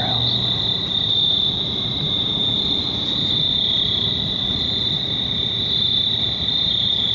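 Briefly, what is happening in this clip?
A steady, high-pitched chorus of crickets trilling without a break. A faint low hum comes and goes underneath, and there are a few faint clicks.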